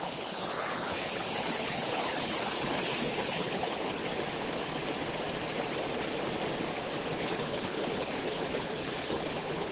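Mountain stream water splashing down a small rocky cascade: a steady, even rush of running water.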